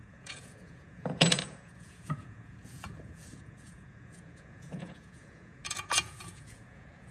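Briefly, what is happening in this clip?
Metal tools and parts clinking and clattering against each other at irregular intervals.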